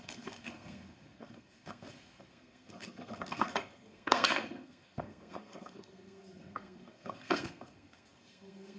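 Light clicks and metallic clinks from small tools, wire and parts being handled on a workbench, with a sharper knock about four seconds in and another near the end.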